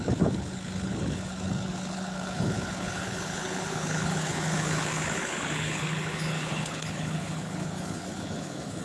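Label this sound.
tractor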